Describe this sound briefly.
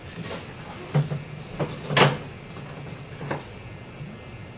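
Scattered knocks and clunks as a large plastic cooler and a plastic hitch cargo box are handled.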